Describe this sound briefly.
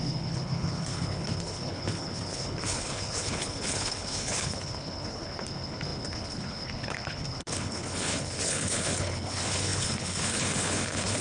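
Steady, high-pitched insect drone held on one pitch, with footsteps and rustling as a person pushes through leafy undergrowth.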